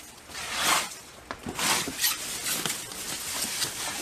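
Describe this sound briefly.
Unpacking of a wall-mounted mini-split air handler.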